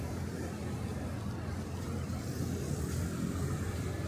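Busy city street ambience: a steady low rumble of road traffic.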